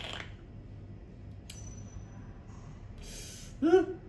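A drag on a vape with a dripping atomizer, its airy hiss ending about half a second in. About three seconds in comes an airy exhale, followed by a short pitched vocal sound near the end.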